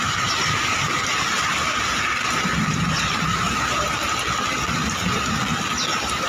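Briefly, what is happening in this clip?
Floodwater rushing steadily: an even wash of water noise with a thin, steady whine held underneath it.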